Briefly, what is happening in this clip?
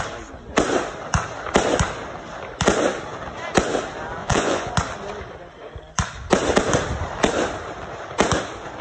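Fireworks going off.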